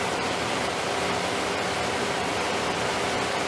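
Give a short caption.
Cummins six-cylinder turbo diesel engine of a 1983 AM General M915A1 semi truck running steadily. It comes in abruptly at full level, with no cranking.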